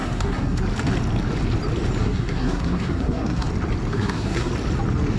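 Steady low wind rumble buffeting the microphone, with faint scattered clicks.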